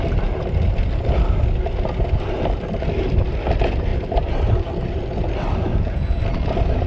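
A cyclocross bike ridden hard over rough grass, its frame and drivetrain rattling and clicking, under a steady deep rumble of wind on the microphone.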